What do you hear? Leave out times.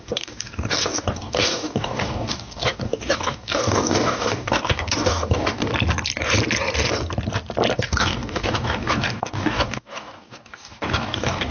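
Close-up eating sounds: repeated crunching and chewing.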